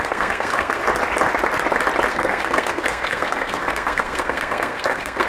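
Congregation applauding, steady clapping from many hands that begins to fade near the end.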